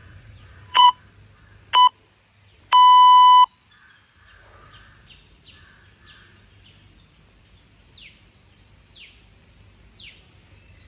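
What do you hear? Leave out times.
Interval-timer countdown beeps.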